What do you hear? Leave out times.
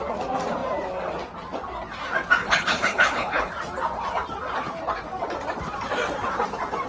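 A large flock of hens and roosters clucking and calling continuously in an enclosed shed. Louder outbursts come several times.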